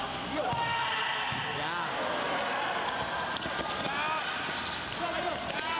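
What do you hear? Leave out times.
Futsal game sounds on an indoor court: players' shoes squeaking on the court surface and the ball being kicked, over the voices and shouts of players and crowd.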